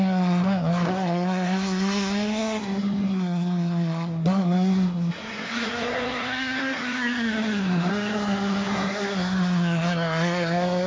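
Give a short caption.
Rally cars at full attack one after another, engines revving hard and dropping at each gear change and braking point, with some tyre squeal. Among them is a BMW E30 M3.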